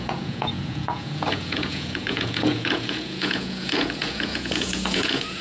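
A spatula scraping and knocking against a metal pan while a dry onion and shredded chicken filling is stirred, with a light sizzle underneath. The strokes are few and spaced at first, then come quick and irregular from about one and a half seconds in.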